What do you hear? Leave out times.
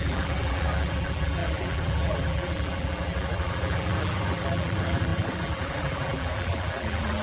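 Double-decker bus under way, heard from inside the passenger cabin.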